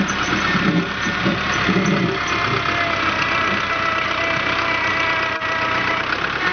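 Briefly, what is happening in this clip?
Engine of heavy construction machinery running steadily at idle.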